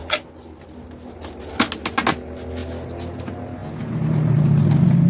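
Clear packing tape and a black plastic bag being handled and pressed around a plastic pot, giving a few sharp clicks and crackles. Under them runs a low hum that swells louder for about a second and a half near the end.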